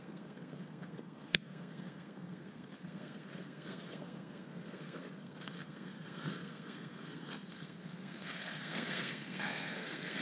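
Wood campfire crackling, with one sharp pop about one and a half seconds in. From about eight and a half seconds in, a plastic shopping bag rustles loudly as it is handled.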